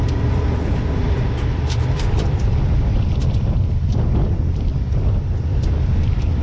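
Rock-crawler buggy's engine running as it drives along a wet dirt road, with a steady low drone and scattered sharp ticks and spatters throughout.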